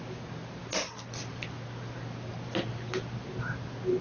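Sharp clicks of jewelry pliers and copper wire being handled as the wire is bent: one loud click about a second in, then a few fainter ticks later on.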